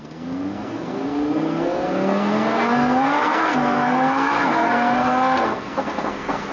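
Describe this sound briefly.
Lamborghini Huracán's V10 engine heard from inside the cabin.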